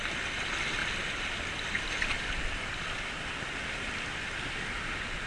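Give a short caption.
Shallow rocky stream rushing and burbling steadily over rocks.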